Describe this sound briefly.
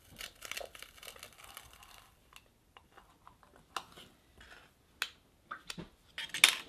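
Scattered metal clicks, clinks and knocks of a stainless steel potato ricer being loaded and squeezed over a steel mixing bowl as steamed potatoes are riced.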